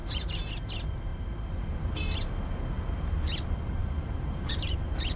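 Budgerigar chirping: short, high chirps in scattered bursts, the longest about one and a half seconds in, over a steady low rumble.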